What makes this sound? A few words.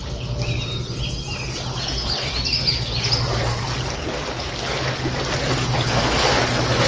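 wading water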